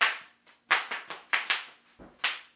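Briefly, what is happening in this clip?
Bubble wrap popping under a toddler's stamping feet.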